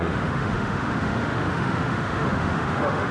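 Steady rushing outdoor noise of wind and surf, with a couple of brief faint voices.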